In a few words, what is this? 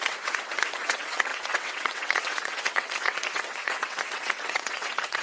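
applause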